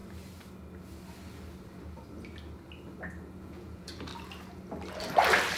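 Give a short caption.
A cloth towel being handled and spread out on a wet tiled floor.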